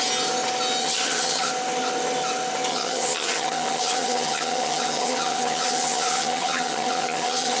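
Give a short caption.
Industrial wide-belt sanding machine running steadily with a steady hum, sanding hardwood boards fed through on its conveyor.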